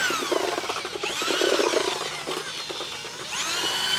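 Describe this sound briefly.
Corded drill with a paddle mixer churning lime mortar in a bucket.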